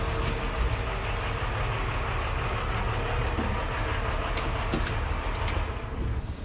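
Freightliner MT-series step van's engine running steadily at idle, then winding down near the end as it is switched off.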